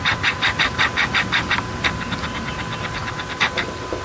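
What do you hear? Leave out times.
A cat's paws and claws pattering and scratching on a rug as it whirls after its own tail.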